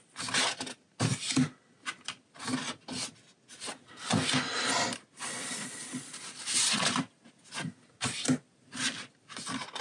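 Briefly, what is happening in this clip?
Paper art prints being handled and moved through a stack: a run of short paper rustles and slides.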